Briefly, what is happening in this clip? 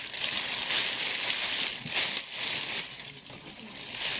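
Thin clear plastic bag crinkling and rustling as a boxed statue is worked out of it.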